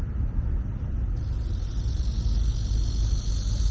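Outdoor ambience: a steady low rumble, joined about one and a half seconds in by the high, continuous chirring of insects.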